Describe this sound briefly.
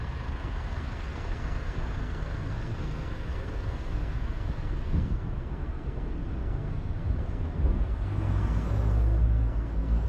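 Street traffic: cars driving along a shopping street.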